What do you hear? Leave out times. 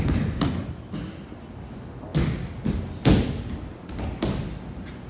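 Repeated irregular thuds of bodies landing on tatami mats as aikido students are thrown and take breakfalls during paired practice, several people falling at different moments.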